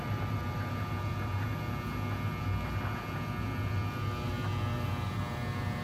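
NJ Transit ALP-46 electric locomotive giving off a steady electric hum of several fixed tones over a low rumble as it approaches and passes.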